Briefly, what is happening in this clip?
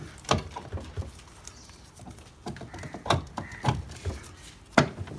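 Metal clicks and knocks as the Suzuki Access 125's rear driven pulley and drive belt are worked off the shaft by hand. About half a dozen irregular sharp knocks.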